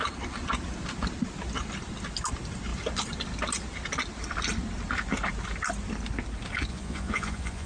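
Close-up chewing of a protein bar with a crunchy topping: faint, irregular crunches and wet mouth clicks.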